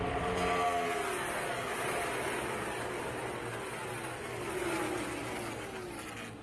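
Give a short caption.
A field of NASCAR stock cars' V8 engines running loudly as the cars pass in a line.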